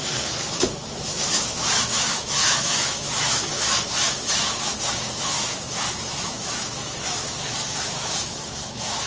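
Plastic-gloved hand rubbing paint across a stretched canvas in quick repeated strokes, with a single knock about half a second in.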